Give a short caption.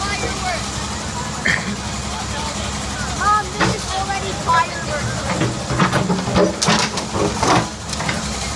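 Backhoe's diesel engine running steadily while its bucket bashes and crushes a wrecked car body.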